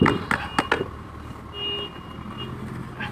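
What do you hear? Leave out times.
Wet clay slapped and pressed by hand into a wooden brick mould.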